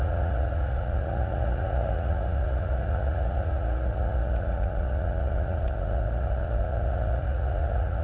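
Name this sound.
aircraft engine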